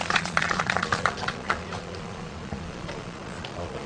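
Crowd applauding with scattered hand claps that die away about two seconds in, leaving a steady low hum.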